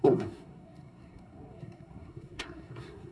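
A fishing rod and reel being worked on a boat: one sharp knock about a third of a second in, then faint clicks and knocks from the reel and rod handling over a low steady hum.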